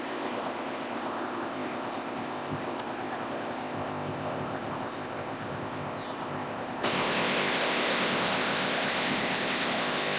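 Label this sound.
waterfall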